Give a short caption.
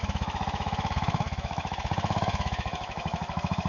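Old trials motorcycle engine running at low revs, its revs rising and falling with the throttle.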